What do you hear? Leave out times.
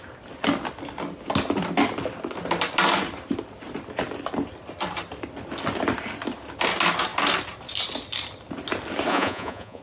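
Items being packed by hand into a Louis Vuitton Neverfull tote bag: irregular rustling, clicks and knocks as things are pushed in and shifted around to make them fit.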